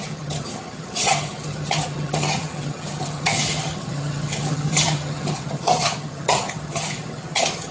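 Steel spoon stirring chopped onion stuffing in a bowl: irregular clicks and scrapes of the spoon against the bowl.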